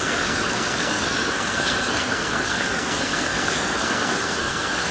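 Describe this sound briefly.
Steady rain from a hurricane's outer band pouring down, an even, unbroken hiss of falling drops.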